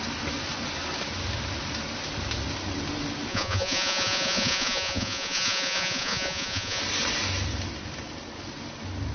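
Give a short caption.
Food sizzling as it is stir-fried in a wok, a metal spatula scraping and clinking against the pan.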